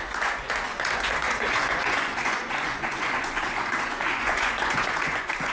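Applause from the members of a parliament chamber at the end of a speech: a dense, sustained patter of many hands clapping, dropping away right at the end.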